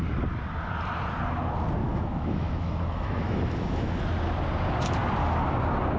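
Vehicle noise: a steady low engine rumble under a rushing noise that swells about a second in and again from about four to six seconds in.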